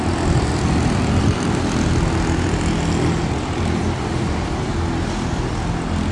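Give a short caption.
Road traffic noise.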